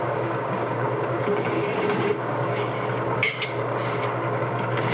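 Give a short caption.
Milling-machine end mill cutting a steel plate with a steady whine.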